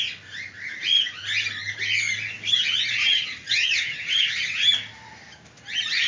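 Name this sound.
cage birds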